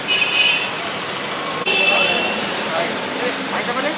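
Traffic noise and people talking in the background, with two short, high-pitched tones, one near the start and one about two seconds in.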